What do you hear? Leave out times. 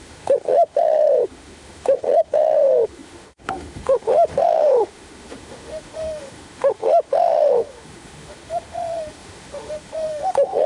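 Spotted dove cooing over and over, in short broken phrases of rounded coo notes with brief gaps between them.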